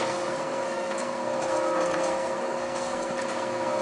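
A steady mechanical hum holding several even tones over a light hiss, with a few faint ticks.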